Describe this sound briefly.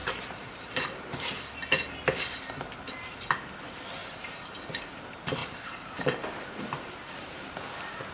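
Hands pressing and turning raw chicken in a dry spice rub on a ceramic plate: faint, irregular taps, slaps and rubbing as the meat and fingers knock against the plate.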